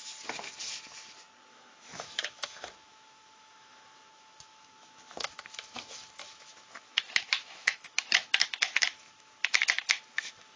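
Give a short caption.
Clicks, taps and rattles of hands handling a Mac Allister MSAG1010 angle grinder's plastic housing, in uneven clusters of quick clicks. A faint steady tone runs underneath.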